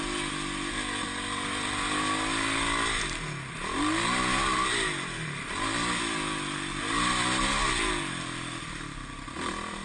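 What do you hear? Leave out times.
Dirt bike engine revving up and falling back again and again as it rides a rough trail, with clatter and rattling from the bike over bumps.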